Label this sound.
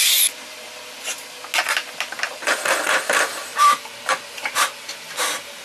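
router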